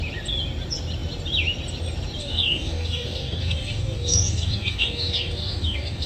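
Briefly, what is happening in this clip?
Many small birds chirping and calling, with short high notes throughout, over a low steady rumble.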